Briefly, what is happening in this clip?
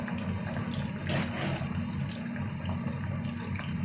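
Pandan-leaf-wrapped chicken pieces deep-frying in a saucepan of hot oil: a steady sizzle with many small scattered crackles.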